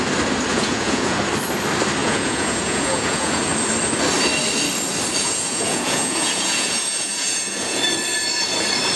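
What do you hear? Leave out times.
Diesel freight locomotive sounding its air horn in several blasts.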